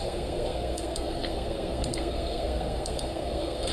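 Computer mouse clicking faintly: three quick double clicks, about one a second.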